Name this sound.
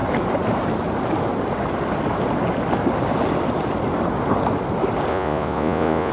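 ship engine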